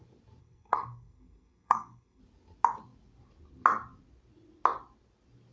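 Metronome app clicking a steady beat, about one click a second (around 60 bpm), each click short and sharp.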